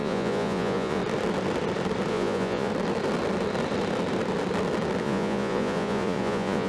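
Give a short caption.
A fireworks barrage of many ground fountains and glittering crackle effects firing at once, making a very loud, steady roar of rushing sparks with no single bang standing out.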